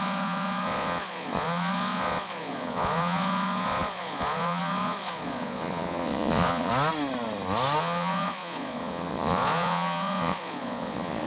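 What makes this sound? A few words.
chainsaw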